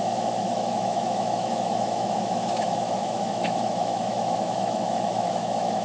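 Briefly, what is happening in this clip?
Freightliner truck engine running steadily, heard inside the cab.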